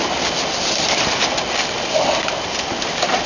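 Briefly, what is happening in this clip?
Scattered snaps and crackles of twigs and dry branches as a person crawls into a shelter of piled brushwood, over a faint steady background hiss.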